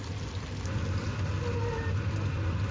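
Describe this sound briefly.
Breadcrumb-coated chicken pieces deep-frying in a small pot of hot oil, the oil sizzling and bubbling steadily over a low hum.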